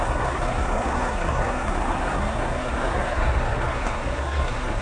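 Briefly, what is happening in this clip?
Heavy truck diesel engine idling steadily with a deep low drone, from the UD Quester GWE 370 tractor unit hauling the loaded lowbed.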